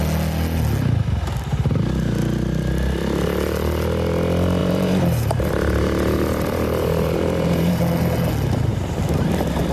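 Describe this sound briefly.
Honda Rebel 250's single-cylinder engine running loud through an Over Racing SS megaphone muffler while being ridden. The engine note rises several times as it pulls through the gears.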